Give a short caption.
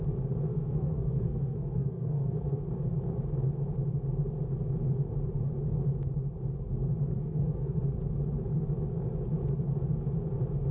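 Steady rumble of wind and road noise on a camera mounted on a road bicycle riding at over 20 mph on asphalt.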